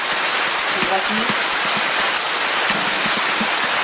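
Heavy downpour: rain falling steadily, an even hiss of drops with no let-up.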